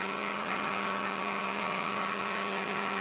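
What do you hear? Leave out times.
Electric wood router running at speed and cutting timber, a steady motor whine.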